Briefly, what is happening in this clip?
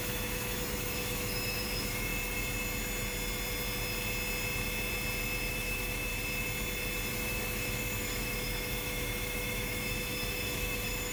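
Helicopter cabin noise: a steady engine whine over the drone of the rotor, heard from inside the cabin.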